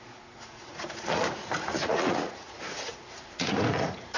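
Plastic air intake snorkel being pulled free and handled in the engine bay: two spells of scraping and knocking, one about a second in and one near the end.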